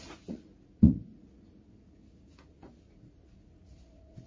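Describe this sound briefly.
Long, thin wooden rolling pin (oklava) rolling and sliding over stacked sheets of baklava dough on a floured wooden table, making repeated swishing, rubbing strokes. A few sharp wooden knocks come in between.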